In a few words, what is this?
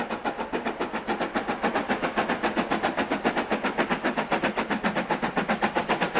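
steam locomotive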